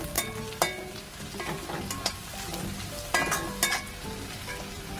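Sliced onions, green chillies and garlic cloves sizzling in oil in a metal kadai, stirred with a metal spatula that scrapes and clinks against the pan several times, each clink briefly ringing.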